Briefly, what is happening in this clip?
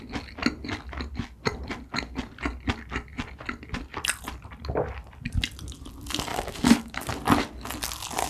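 Close-miked chewing of crusted bread: a dense run of crisp crunches and mouth sounds.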